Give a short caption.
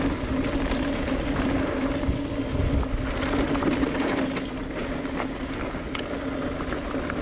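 2021 Specialized Stumpjumper EVO Comp 29 mountain bike rolling over a dirt trail, heard from a chest-mounted camera: continuous tyre and rattle noise over a steady hum, with short knocks from bumps.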